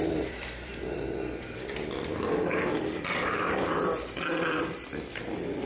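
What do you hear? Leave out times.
Two pit bull puppies play-growling in repeated short bursts as they tug against each other on a rope toy.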